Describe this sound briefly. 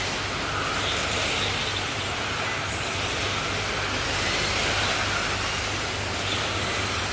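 Radio-controlled 1/10-scale touring cars racing: their electric motors whine high, rising again and again as cars accelerate out of the corners, over steady tyre and drivetrain noise and a low hum.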